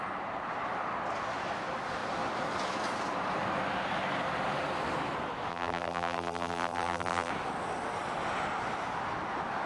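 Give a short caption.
Steady motorway traffic, with lorries and cars passing on a dual carriageway: continuous tyre roar and engine drone.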